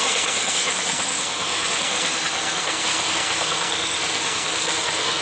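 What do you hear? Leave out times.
Belt-driven piston air compressor running steadily, its pump giving a fast, even chugging under a constant hiss.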